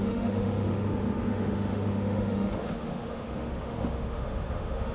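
Caterpillar scrap-handling excavator's engine running with a steady hum. About three seconds in the hum's main tone drops away, leaving a lower rumble.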